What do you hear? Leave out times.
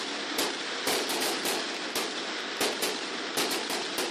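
Strings of firecrackers going off nonstop: a dense, rapid crackle of sharp pops.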